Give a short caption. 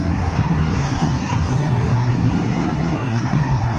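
Several demolition derby cars' engines running and revving together, the pitch rising and falling as they manoeuvre, with crowd voices mixed in.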